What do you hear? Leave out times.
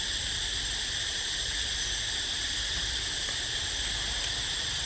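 Steady chorus of forest insects, several unbroken high-pitched tones layered together, over a low rumble.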